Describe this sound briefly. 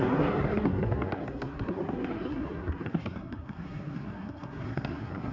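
Skateboard wheels rolling over a pump track's rollers: a rough rumble that swells and fades several times as the board rides the waves.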